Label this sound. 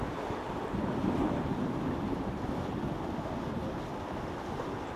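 boat engine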